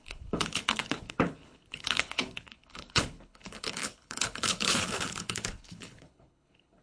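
A box cutter slitting packing tape and clear plastic wrap along the seam of a cardboard shipping box, with crackling, crinkling and tearing of the tape and film, and a longer tear about four seconds in.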